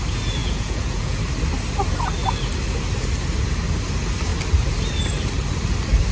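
Chickens making a few faint, short clucks and chirps over a steady low rumble.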